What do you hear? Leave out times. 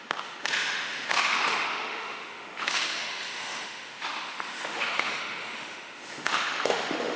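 Ice hockey shooting drill.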